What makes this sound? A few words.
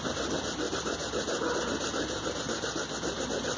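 colouring on paper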